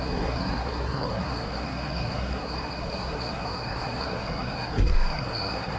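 Crickets chirping steadily at night. About five seconds in, a car door shuts once with a heavy thump.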